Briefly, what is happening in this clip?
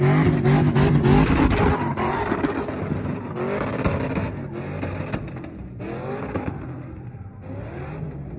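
Cadillac CTS-V's V8 revving hard during a burnout drift, its pitch rising and falling as the throttle is worked.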